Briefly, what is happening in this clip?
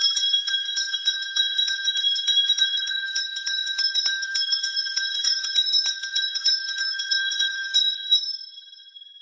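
A bell rung rapidly and continuously.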